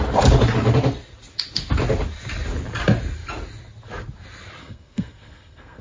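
Rustling and light clicks from hands handling a small electrical safety switch and a flashlight: a louder rustle in the first second, then a few sharp isolated clicks.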